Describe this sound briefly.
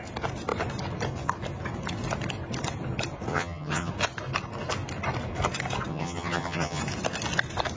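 Chocolate Labrador retriever chewing and crunching a raw meal, with wet mouth sounds and many quick irregular clicks as its teeth and muzzle knock against a glass plate, over a steady low hum.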